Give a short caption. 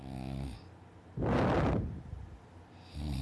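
A woman snoring very loudly in deep sleep, with long, rattling, growling snores.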